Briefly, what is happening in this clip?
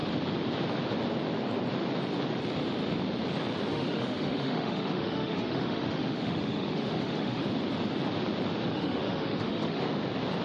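Steady rushing wind noise buffeting the microphone.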